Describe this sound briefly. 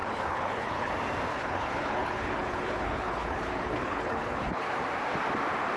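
Steady hum of distant city traffic heard from high above.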